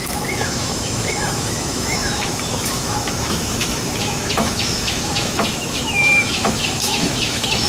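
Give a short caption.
Outdoor ambience.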